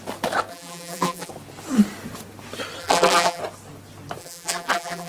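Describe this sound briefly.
Plastic DVD cases being handled and shuffled on a tiled floor: an irregular string of clicks and clatters.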